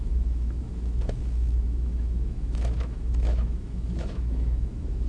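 Bible pages being turned at a pulpit: a few short papery rustles, one about a second in and a cluster of three or four around two and a half to four seconds in, over a steady low rumble.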